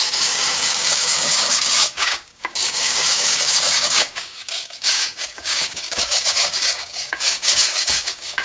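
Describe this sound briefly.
Hand-sanding a fiberglass rocket coupler tube: sandpaper scuffing back and forth over the outside of the tube in repeated rasping strokes with short pauses, roughing the surface so epoxy will bond.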